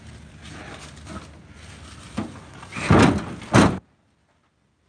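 Heavy ash firewood rounds knocking against a pickup truck bed as they are rolled to the tailgate: two loud thuds about three seconds in, less than a second apart. The sound then cuts out completely.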